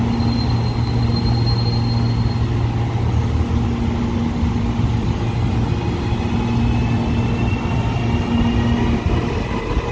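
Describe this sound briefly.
Electric commuter train running along a station platform, with a steady low hum.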